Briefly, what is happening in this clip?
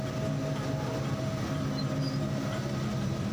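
Combine harvester running steadily while cutting grain, its engine drone and working machinery loud and continuous, heard from the operator's seat.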